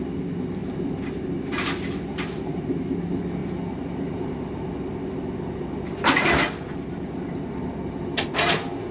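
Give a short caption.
Class 150 diesel multiple unit heard from the driver's cab: its underfloor Cummins diesel engines running steadily with the rumble of wheels on track.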